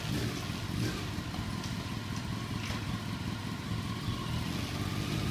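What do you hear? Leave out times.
Honda CBR954RR Fireblade's inline-four running on a rear paddock stand through an Akrapovic exhaust.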